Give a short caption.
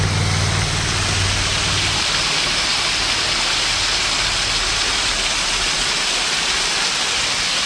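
Small woodland stream splashing and trickling over rocks, a steady rushing sound.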